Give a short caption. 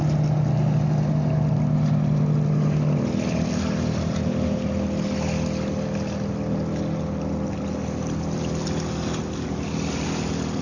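A fast motorboat's engine running at speed as the boat passes along the river, a steady, loud drone.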